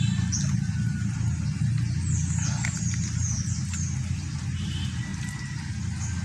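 Hand-eating sounds of a mukbang: cooked chicken being pulled apart by hand and chewed, with small wet clicks, over a low steady rumble. High chirping calls sound several times in the background, a run of falling chirps in the middle.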